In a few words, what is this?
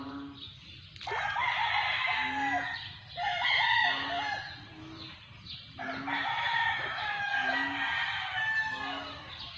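rooster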